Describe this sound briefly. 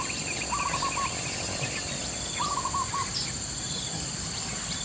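Forest birds calling.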